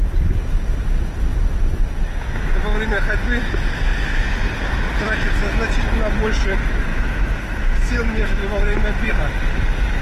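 Wind rumbling on the microphone of a camera carried by a man walking briskly, with a fainter hiss and short chirps joining about two seconds in.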